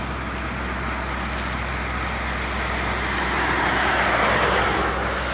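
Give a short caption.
Harbour ambience: a steady low rumble of boat engines across the water, with wind on the microphone and a steady high hiss.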